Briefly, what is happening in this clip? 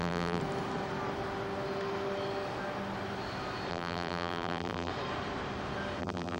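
Heavy diesel engine of a wheeled log loader running steadily as it drives and works in a timber yard, a dense machine noise with its engine note shifting a little.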